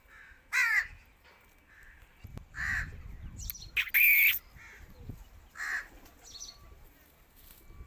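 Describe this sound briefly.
Indian ringneck parrot giving short, harsh calls, about a dozen spread out over the stretch.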